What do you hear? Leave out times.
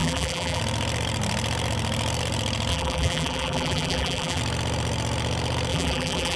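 The 1520-hp King Sling mega truck's engine idling steadily.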